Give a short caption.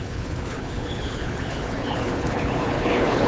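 Short high chirps scattered throughout from a flock of house sparrows and European starlings feeding on the ground.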